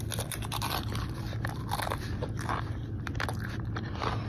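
Crisp fried tostada shell topped with pico de gallo and lettuce being bitten and chewed: a run of sharp crunches, many in quick succession.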